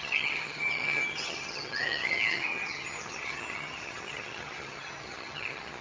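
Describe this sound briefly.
Small birds chirping and singing.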